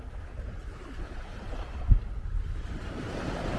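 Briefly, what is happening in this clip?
Small surf waves breaking and washing up the beach.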